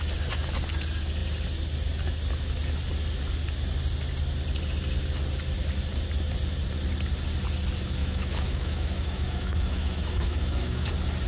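Steady insect chorus: a high, finely pulsing trill with a thinner, higher steady tone above it, over a low rumble. About nine and a half seconds in there are a few short crackles, like dry leaf litter being stepped on.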